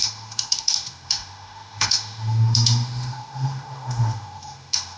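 Scattered light clicks and taps from handling the top of a wooden beehive, over a low buzz of honeybees that swells and fades as they fly close past the microphone.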